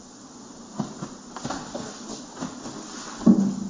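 Room hiss with a few soft knocks and handling sounds as someone moves about with an acoustic guitar. Near the end a louder bump sets a low guitar string ringing briefly.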